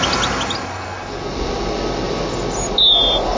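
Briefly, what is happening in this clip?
Small birds chirping: faint scattered twitters over a steady background rush.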